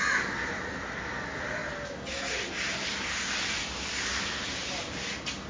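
Rolling pin working a thick stack of chapati dough: two long rubbing, sweeping strokes, with a short louder sound right at the start.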